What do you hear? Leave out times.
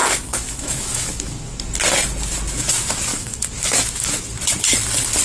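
Plastic parcel wrapping crinkling and tearing as it is cut and pulled open, with several sharp crackles through the rustling.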